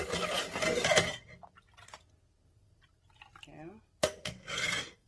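Metal spoon stirring sorrel drink in a pot, the liquid swishing for about the first second. After a quiet stretch there is a sharp knock about four seconds in, followed by more swishing.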